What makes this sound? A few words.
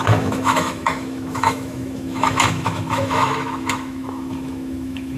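soldering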